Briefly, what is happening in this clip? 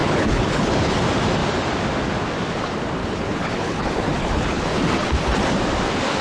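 Rushing whitewater of a river rapid churning around a kayak as it runs down through the rapid.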